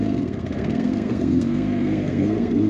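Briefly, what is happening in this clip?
2023 Beta X-Trainer 300's two-stroke single-cylinder engine revving up and down over and over as the dirt bike is worked through technical ground, with some clatter and scraping.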